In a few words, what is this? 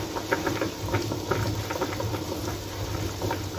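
boiling water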